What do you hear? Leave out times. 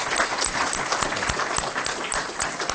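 A small audience applauding, individual hand claps standing out.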